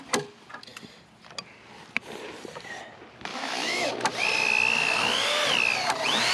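A few sharp knocks, then a power drill starts a little under halfway in and bores into wood. Its whine rises and falls as the speed changes. The hole is being widened to give a wheel bolt more room.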